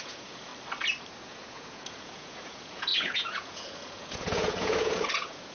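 Budgerigar flapping its wings in a rapid flutter for about a second near the end, after a few short high-pitched sounds.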